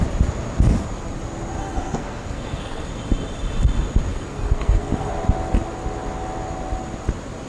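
Low thuds and light knocks from hands working a Vicat apparatus as its plunger is set down to the cement paste, over a steady background hum with a faint high whine.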